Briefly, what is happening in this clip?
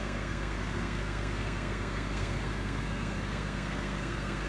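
A 10 kW diesel generator set running steadily under load from a load bank, its soundproof canopy doors open. It keeps an even engine note with no change in speed or level.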